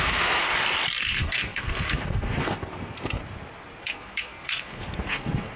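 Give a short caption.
High-pressure washer spraying a truck.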